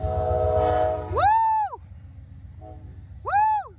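A P42DC diesel locomotive's multi-chime air horn sounds a chord for about a second over the low rumble of the departing train. The horn is of a type the railfan takes for a K5LA. Two short, high whoops follow, each rising and then falling in pitch, about two seconds apart.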